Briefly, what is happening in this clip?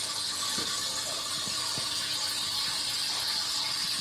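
Aquarium water bubbling and rushing from the aeration and filter outflow, a steady hiss of water with a faint even hum underneath.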